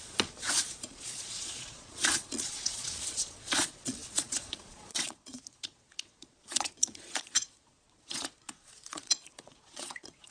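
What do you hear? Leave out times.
Hands squeezing and kneading slime: irregular runs of sharp crackles, pops and squelchy clicks.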